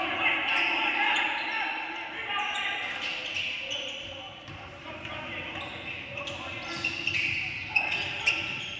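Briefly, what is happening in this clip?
Basketball being dribbled on a hardwood gym floor during live play, with players calling out to each other, all echoing in a large gym.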